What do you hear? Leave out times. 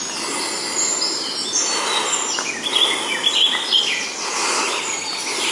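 Outdoor forest ambience: steady background noise with small birds chirping.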